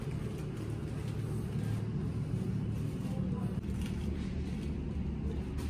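Steady low hum of supermarket freezer cabinets running, with faint voices in the background.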